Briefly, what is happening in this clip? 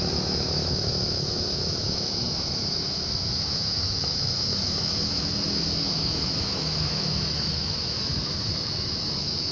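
Diesel truck engine idling steadily nearby, a low even rumble, with a constant high-pitched drone above it.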